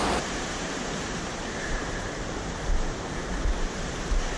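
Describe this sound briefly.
Rushing whitewater of a rocky river rapid, a steady wash of water noise.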